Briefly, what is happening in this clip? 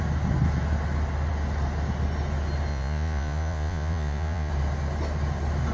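Tata Hitachi 470 excavator's diesel engine running steadily under load while it digs and loads blasted rock.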